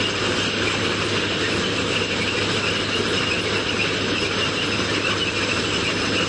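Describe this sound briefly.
Railway ballast cleaning machine at work: its engine running while the excavating unit drags ballast stones out from under the track, a steady, loud, unbroken mechanical din.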